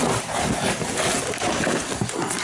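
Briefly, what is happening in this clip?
Cardboard shipping box being opened and rummaged through: flaps and packaging rustling and scraping, with irregular knocks as the boxed tool is lifted out.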